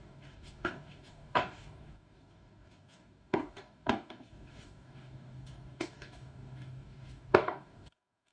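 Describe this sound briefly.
Kitchen knife peeling a raw potato by hand: about six sharp scrapes as strips of skin are shaved off.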